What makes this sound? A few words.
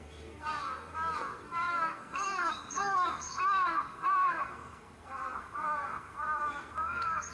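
crow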